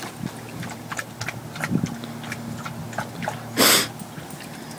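Dog lapping water from a plastic kiddie pool: many small irregular clicks, with one louder short rush of noise about four seconds in.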